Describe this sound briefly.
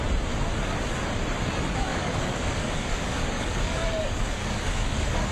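Heavy sea waves surging over a rock shelf and flooding a natural rock pool, seawater rushing in and pouring back off the ledges in a steady roar of surf. Wind buffets the microphone.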